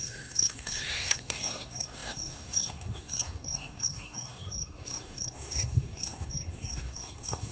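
A cricket chirping faintly in an evenly spaced series of high-pitched pulses, with soft footsteps and rustling through grass.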